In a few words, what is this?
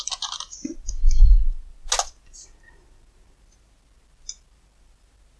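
keyboard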